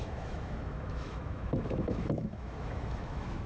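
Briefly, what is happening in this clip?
Gear being handled aboard a plastic fishing kayak.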